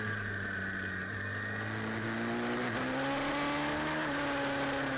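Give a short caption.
Pit bike's small single-cylinder engine heard onboard at racing pace, its revs climbing and falling again and again through the corners, with a few abrupt breaks in pitch at gear changes.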